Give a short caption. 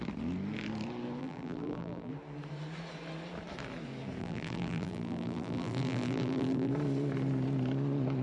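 Mitsubishi Lancer Evolution rally car's turbocharged four-cylinder engine revving hard on a gravel stage, its pitch climbing and dropping with gear changes and lifts.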